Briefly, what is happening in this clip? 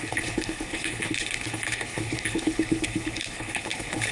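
Underwater ambience picked up through a camera housing: a steady wash of water noise dotted with many sharp crackling clicks.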